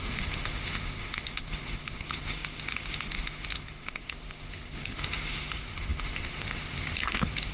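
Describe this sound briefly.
Storm surf and wind heard through a GoPro's waterproof housing: a steady rush broken by frequent sharp taps of spray and water hitting the case.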